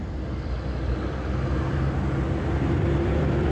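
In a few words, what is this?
hair clippers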